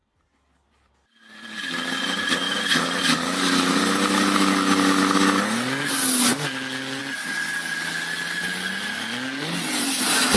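Volvo diesel engine revving hard through a burnout, its pitch dipping and climbing twice over a hiss of tyre noise. Near the end it cuts abruptly to a different engine's steadier running.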